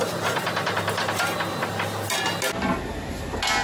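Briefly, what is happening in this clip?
A long metal ladle knocking and scraping against a large iron kadai while mutton curry is stirred, with clanks of steel utensils, over a steady low hum.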